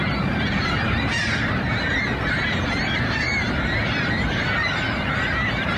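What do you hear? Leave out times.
A large flock of waterbirds calling over one another without pause, a dense chorus of honking cries, over a low steady rumble.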